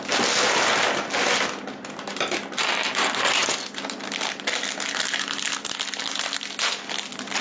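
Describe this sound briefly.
A plastic LEGO parts bag crinkling while loose plastic bricks clatter and click against each other and the table as they are poured out and sorted by hand.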